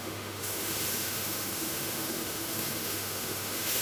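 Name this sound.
sizzling food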